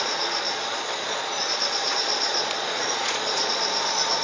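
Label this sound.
cricket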